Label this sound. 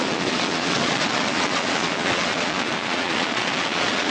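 ocean waves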